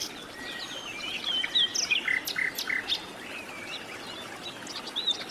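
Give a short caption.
Common nightingale singing.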